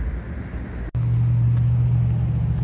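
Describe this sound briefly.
Steady low rumble of a running vehicle.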